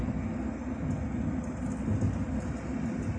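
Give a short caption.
Steady engine and tyre noise of a car driving on a highway, heard inside the cabin.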